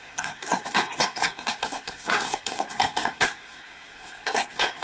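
A tarot deck being shuffled by hand: a rapid, irregular run of card clicks and flicks, pausing briefly about three and a half seconds in before the clicking starts again.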